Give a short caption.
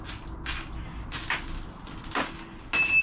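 Metal objects being moved and set down: a series of sharp clanks.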